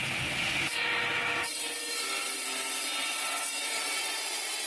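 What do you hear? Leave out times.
Large table-mounted circular saw blade cutting through a log, a continuous loud grinding noise.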